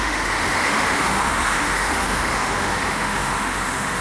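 Steady hum of distant road traffic.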